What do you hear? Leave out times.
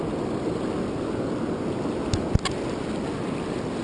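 Steady rush of ocean surf.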